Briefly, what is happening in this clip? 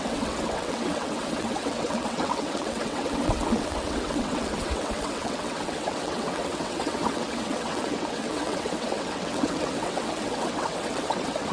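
Shallow rocky stream flowing steadily over stones and a small cascade, an even, unbroken rush of water.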